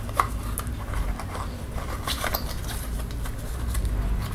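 Small white cardboard box handled and opened by gloved hands: a sharp tap right at the start, then light scattered rustling, scraping and clicks of the card.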